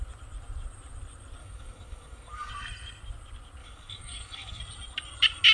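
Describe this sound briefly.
Small frogs (khiat) and frogs calling.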